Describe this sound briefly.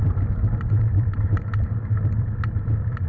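Mountain bike rattling over rough trail at riding speed: a steady low wind rumble on the microphone with many small knocks and clatters from the bike throughout.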